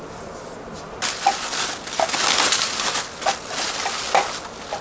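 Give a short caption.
Bubble wrap and plastic packaging rustling and crinkling in bursts as plastic spray bottles are pulled from a cardboard box and unwrapped.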